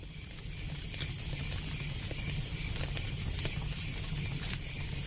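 Campfire crackling with sharp scattered pops over a steady low rumble of burning wood and a faint high hiss; it fades in over the first second.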